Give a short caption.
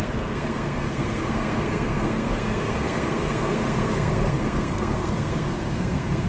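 Car driving slowly on a paved road, heard from inside: a steady low rumble of engine and tyres.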